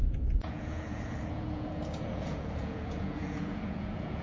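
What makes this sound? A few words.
van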